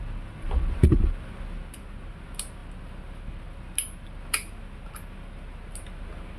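Plastic quick-connect hose coupling being handled and pushed onto the pressure washer's water inlet: a dull knock about a second in, then several light clicks over the next few seconds.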